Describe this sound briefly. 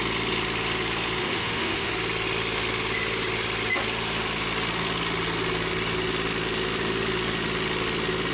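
Riding mower's small diesel engine catching after cranking and coming up to speed.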